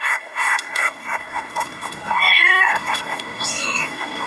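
Hungry young kitten mewing for milk: a loud, drawn-out meow that rises and falls about two and a half seconds in, then a shorter, higher mew about a second later. Before these, a quick run of short sounds, about three a second.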